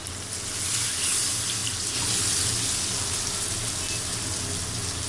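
Water being poured into a hot pan of fried fish curry masala to make the gravy, a steady rushing hiss throughout.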